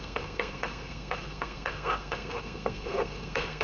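Chalk writing on a blackboard: a quick run of sharp taps and short scratches, about three a second, the loudest a little past three and a half seconds in.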